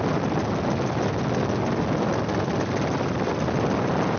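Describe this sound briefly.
Helicopter noise heard from on board: a steady, loud drone of rotor and engine with no break.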